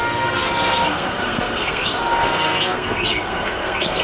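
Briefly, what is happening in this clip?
Small birds chirping.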